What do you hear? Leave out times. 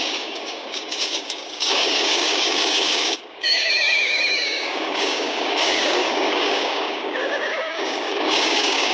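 Battle sound from an old film soundtrack.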